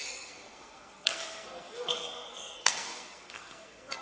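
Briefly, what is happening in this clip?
Badminton rally sounds on an indoor court.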